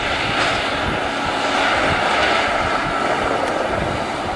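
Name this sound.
locomotive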